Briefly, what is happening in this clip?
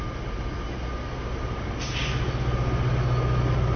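A train passing by.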